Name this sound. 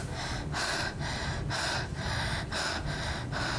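breathing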